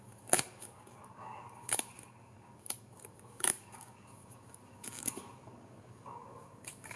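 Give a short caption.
Pre-cut cardstock parts being popped out of a die-cut paper sheet: a series of sharp, irregular snaps as the small holding tabs break, with light paper rustling between.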